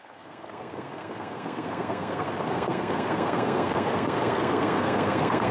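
Steady rain falling, fading in from silence and growing louder.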